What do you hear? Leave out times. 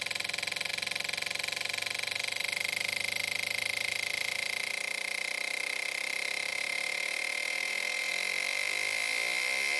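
Four fuel injectors firing rapidly on an Autool CT160 injector tester during its acceleration test: a steady, fast buzzing clatter of injector clicks with a steady whine.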